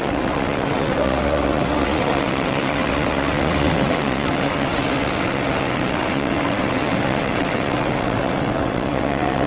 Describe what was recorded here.
Inside the Ribeira Market, people, space resonance, vegetables and food chopping